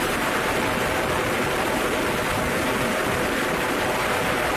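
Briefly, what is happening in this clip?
Loud, steady rush of wind buffeting the phone's microphone on a moving motorcycle, with the bike's engine and road noise underneath.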